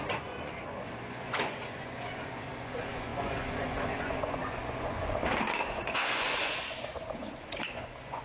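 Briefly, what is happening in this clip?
Fire engine running close by, with a short hiss of its air brakes late on. Voices sound in the background.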